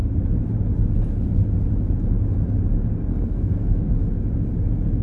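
Steady low rumble of road and engine noise inside the cab of a moving truck.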